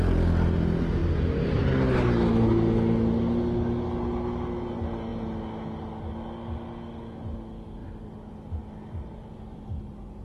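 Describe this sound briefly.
Motor vehicles passing by on the road one after another.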